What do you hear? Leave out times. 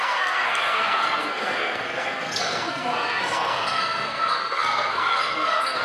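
Spectators' voices calling and chattering in a large, echoing gym over a basketball game in play, with a basketball bouncing on the hardwood court.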